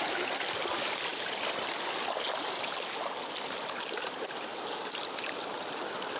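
Fast, shallow river rapids rushing steadily, with a few brief splashy flecks over the even roar of the water.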